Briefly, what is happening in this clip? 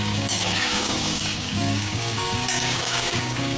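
Steel spatula stirring and scraping cubed pumpkin and potato through a masala in a steel kadai.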